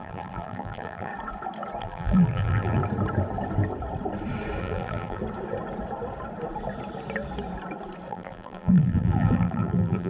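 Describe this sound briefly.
Scuba diver breathing through a regulator underwater: long rushes of exhaled bubbles, broken by a few short pauses for the inhale.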